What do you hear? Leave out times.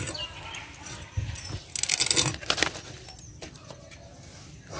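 Fish being cut and cleaned by hand.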